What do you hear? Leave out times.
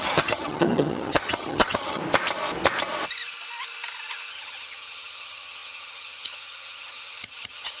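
Power-tool and knocking sounds from building a wooden frame.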